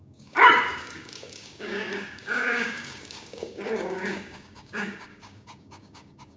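Small dogs panting during play, with a sharp high yelp about half a second in and several shorter breathy bursts after it. Near the end comes a run of quick light clicks.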